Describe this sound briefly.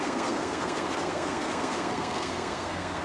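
Metro-North M8 electric multiple-unit trains running through the station, with steady rolling and wheel clatter.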